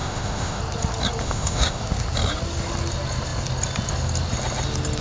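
Hoofbeats of a paint horse loping on arena sand, over a steady low rumble.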